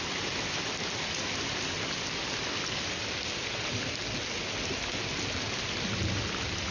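Rain of large, heavy drops falling steadily on garden plants and ground: an even hiss with a few sharper drop ticks scattered through it.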